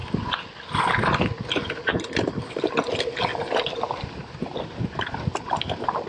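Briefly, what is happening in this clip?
Scott Speedster gravel bike's tyres crunching over a gravel path, with the bike rattling and clicking over the stones, and wind noise on the camera microphone.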